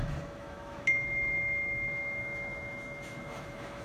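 A single clear high-pitched ring, like a struck tuning fork or chime, starting sharply about a second in and slowly fading over about three seconds, over a faint steady hum.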